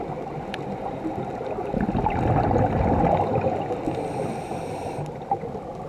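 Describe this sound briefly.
Scuba diver breathing through a regulator underwater.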